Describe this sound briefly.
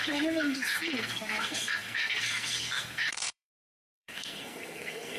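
Outdoor ambience of wild birds calling.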